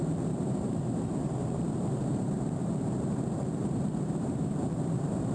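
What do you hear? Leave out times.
Jet airliner cabin noise in flight at altitude: the steady, even rush of engines and airflow heard from a window seat, heaviest in the low range, with a thin steady high tone above it.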